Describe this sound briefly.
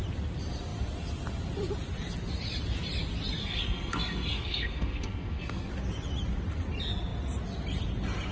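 Badminton racket strokes on a shuttlecock.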